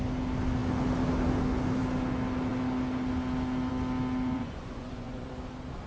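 A steady, even-pitched low hum over a rumbling, gusty noise like wind on the microphone; the hum drops away a little under four and a half seconds in and stops about a second later.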